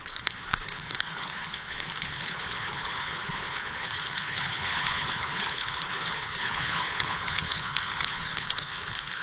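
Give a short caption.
Skis sliding over packed snow.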